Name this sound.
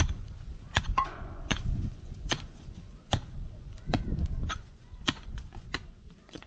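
knocking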